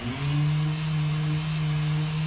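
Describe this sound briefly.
Orbital sander with a dust-extraction hose, running steadily while sanding body filler on a car panel.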